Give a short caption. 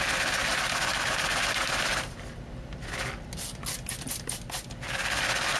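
Spray bottle misting flavored oil onto popcorn in a bowl: two long hissing sprays, with quick clicks and rustles between them.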